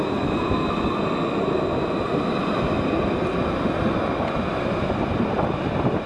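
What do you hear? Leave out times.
Luas Alstom Citadis 402 tram running past close by: a rumble of wheels on rail under a whine of several steady high tones from its traction equipment.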